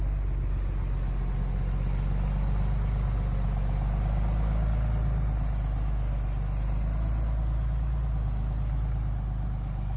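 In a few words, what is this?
diesel engine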